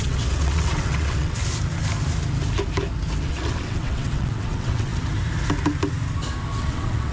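Steady low rumble of street traffic and engines, with a few light clicks and knocks on top.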